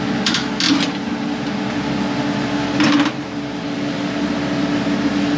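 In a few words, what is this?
metal handling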